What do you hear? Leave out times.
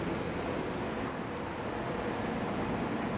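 SEPTA GE Silverliner IV electric multiple-unit train at the platform, its onboard equipment running with a steady, loud drone.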